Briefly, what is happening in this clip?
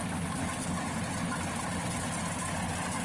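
Kubota DC-95 rice combine harvester running steadily while it cuts rice, its diesel engine and threshing machinery making an even, unbroken mechanical noise.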